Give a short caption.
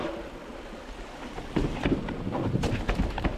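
Mountain bike riding down a rooty dirt trail: tyres rolling over dirt and roots.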